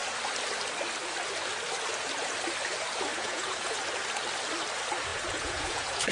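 Shallow rocky stream flowing: a faint, steady rush of water. A single sharp click sounds near the end.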